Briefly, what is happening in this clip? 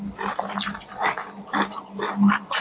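Close-miked eating of KFC food: irregular crunching bites, chewing and wet mouth smacks.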